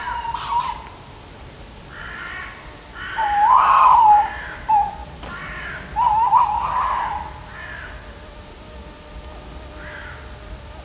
Fen Covert, Halesworth, UK - Tawny owl in the darkening wood
Walking back at dusk through the marshy, spooky wood, I move quickly hoping to outrun the mosquitoes. Planes are always overhead and crows crow in the tree tops. Suddenly I hear an owl and stop. The call gets closer and all at once a dark shape flies across my path and zigzags away into the darkness between the trees. Maybe it was a trick of the fading light but it was much bigger than I expected. Western Europe is losing its bird populations fast. For future listening I want to be able to hear them still.
18 July 2018, ~21:00